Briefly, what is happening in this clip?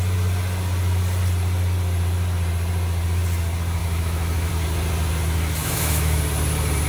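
Mack DM water truck's diesel engine running steadily under way, heard from inside the cab as a deep drone.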